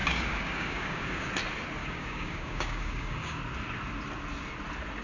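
A cow eating chopped green fodder and grain from a basket, with scattered soft crunching clicks, over a steady low rumble.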